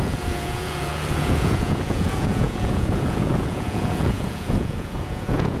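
Bobcat S185 skid-steer loader's diesel engine running steadily as the machine drives and turns on gravel, with wind buffeting the microphone.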